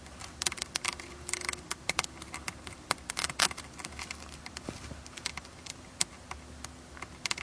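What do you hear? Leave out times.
Snap-off craft knife blade scoring and cutting through a soft resin cast, an irregular run of small scratchy clicks.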